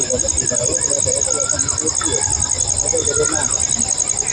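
Crickets chirping in a faint, steady, fast-pulsing high trill.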